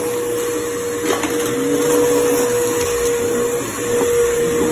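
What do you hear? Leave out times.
Bissell bagless upright vacuum cleaner running on a shaggy rug: a steady motor hum, with lower tones wavering as the load on the machine changes. A few short knocks are heard along the way.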